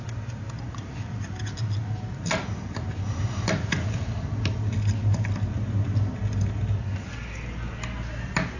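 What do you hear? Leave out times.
Small sharp clicks and taps, about a dozen spread irregularly, from a smartphone's mainboard being set into its frame and its flex-cable connectors being pressed home onto their board sockets, over a low steady hum.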